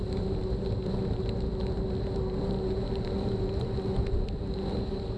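Wind rushing over a bike-mounted camera's microphone while cycling on a wet path, with a steady hum and scattered faint ticks.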